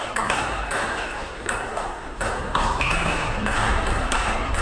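Table tennis rally: the ball clicks back and forth as it bounces on the table and is struck by the rubber-faced paddles, in a steady quick rhythm of about three clicks a second.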